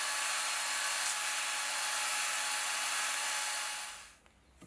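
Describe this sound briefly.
A power drill spins a small brass tube while sandpaper is held against it.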